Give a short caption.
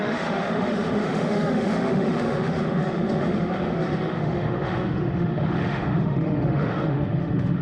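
F-16 Fighting Falcon jet engine, a loud, steady roar of jet noise as the fighter flies its display.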